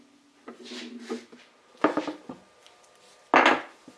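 Objects being handled and set down on a wooden workbench: a scattering of knocks, the loudest about three and a half seconds in, with a short squeaky scrape about half a second in.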